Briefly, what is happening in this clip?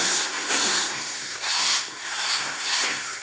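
Kyosho Mini-Z RC car's small electric motor whining through its gears, the pitch sweeping up again and again in short bursts as the car is throttled out of corners and along the short straights.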